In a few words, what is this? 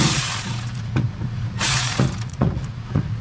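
power tool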